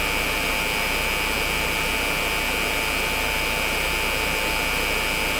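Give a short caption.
Steady electrical hum and hiss with a thin, unchanging high whine.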